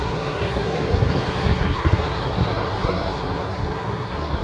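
Distant JetBlue Airbus A320 on final approach, its IAE V2500 turbofans giving a steady jet hiss and rumble. Wind buffets the microphone in irregular low gusts.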